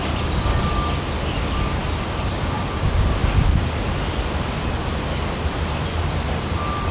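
Outdoor background: a steady low rumble with faint bird chirps and a few soft ticks. The battery itself makes no sound.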